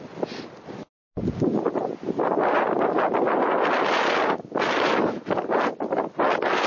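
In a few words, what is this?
wind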